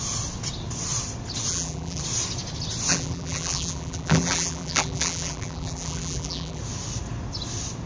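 Sweeping on a tiled floor: irregular swishing strokes, about one or two a second, thinning out in the second half, with a couple of soft knocks around the middle.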